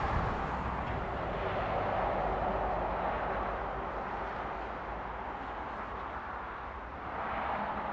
Haldon Chalets, Exeter, UK - Haldon road across A380 Telegraph Hill- Devon Wildland
This recording was made using a Zoom H4N. The recorder was positioned on the bridge over the A380 at the top of Telegraph Hill. Vehicles climbing the hill and crossing the road within Haldon Forest can be heard. This recording is part of a series of recordings that will be taken across the landscape, Devon Wildland, to highlight the soundscape that wildlife experience and highlight any potential soundscape barriers that may effect connectivity for wildlife.